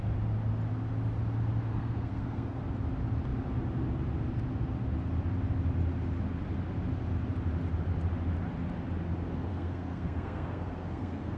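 A steady low engine drone over a wash of background noise, its hum dropping to a lower pitch about four and a half seconds in.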